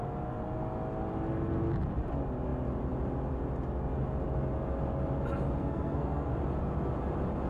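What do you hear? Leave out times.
BMW M3 E46's straight-six engine pulling under acceleration, its pitch climbing steadily.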